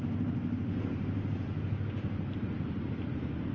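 A steady low mechanical rumble, like an engine or machine running.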